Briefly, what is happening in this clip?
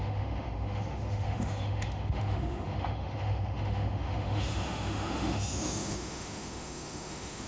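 Oxy-acetylene cutting torch.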